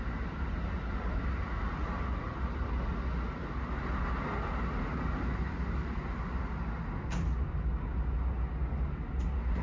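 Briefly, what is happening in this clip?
Running noise of the Kintetsu Hinotori limited-express electric train heard from inside the passenger cabin.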